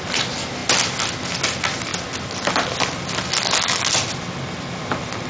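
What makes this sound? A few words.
wrapping paper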